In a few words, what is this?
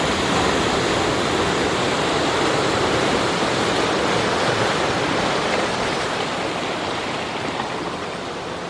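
ocean waves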